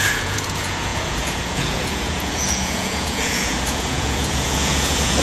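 Steady low rumble of street traffic, growing slightly louder near the end.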